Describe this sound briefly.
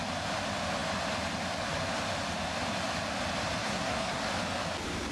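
The River Orchy rushing steadily over rapids and a low waterfall.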